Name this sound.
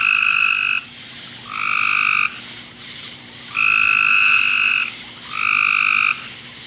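frog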